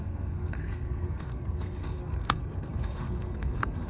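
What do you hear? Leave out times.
A small cardboard toy blind box being worked open by hand: a few scattered light clicks and scrapes of card over a steady low background rumble.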